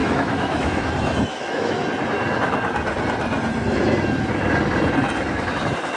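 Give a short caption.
Freight cars of a CN freight train rolling past at a level crossing: wheels clattering over the rails, with the low rumble easing briefly between cars several times. A steady high-pitched tone rings over it throughout.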